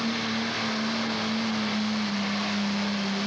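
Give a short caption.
Pro Stock pulling tractor's turbocharged diesel engine running flat out under the load of the weight sled, a steady loud drone over a wide roar.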